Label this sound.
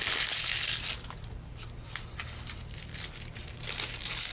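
card packs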